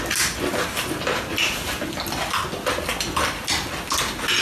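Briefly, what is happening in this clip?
People eating at a table: irregular soft clicks and crunches of chewing, with an occasional light tap of a utensil on a plate.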